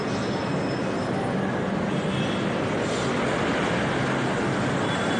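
Electric light-rail train running along the platform: a steady rolling rumble of wheels on rails, with faint high squealing tones from the wheels.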